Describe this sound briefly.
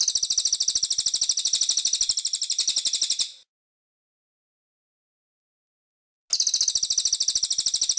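Crested jay (cililin) calling.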